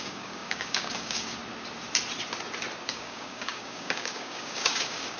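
CD packaging being handled: an irregular string of light clicks and rustles from card sleeves and cases being shifted about, the loudest a little over one and a half seconds in and about four and a half seconds in.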